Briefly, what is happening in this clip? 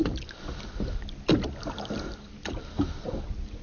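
Small irregular splashes and water lapping at the side of a boat as a musky is held by the tail at the surface and eased back and forth to revive it before release.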